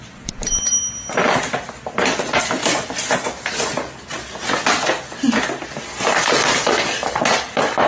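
Paper shopping bag crinkling and rustling in irregular bursts as a small fluffy pet is worked down into it, with a brief thin high-pitched squeak about half a second in.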